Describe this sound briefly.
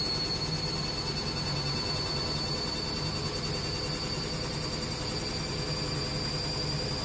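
Hoover front-loading washing machine on an interim spin of about 700 rpm with an unbalanced load.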